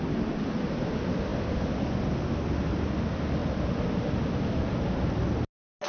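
Water rushing down the concrete channels of a small dam, a steady loud rush that cuts off abruptly near the end.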